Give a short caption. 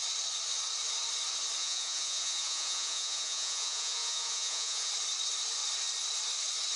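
Horizontal band sawmill blade cutting lengthwise through a mahogany log: a loud, steady, high-pitched hiss and whine.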